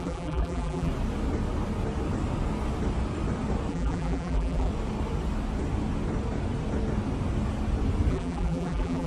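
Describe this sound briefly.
Grove TM1500 truck crane's diesel engine running steadily while it works its hydraulic boom.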